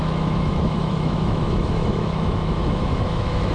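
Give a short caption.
Small motorcycle engine running at a steady pitch while the bike is ridden, with an even rush of road and wind noise.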